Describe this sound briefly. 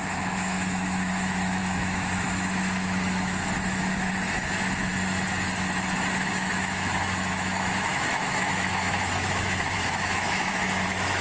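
Kubota DC70G rice combine harvester running under load as it cuts and threshes rice.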